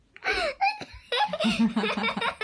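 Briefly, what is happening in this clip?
A woman laughing.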